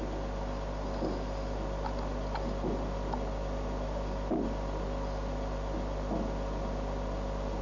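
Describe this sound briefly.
Steady electrical hum and hiss from a computer webcam or desk microphone.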